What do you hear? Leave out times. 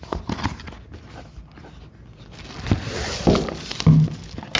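Unboxing handling noise.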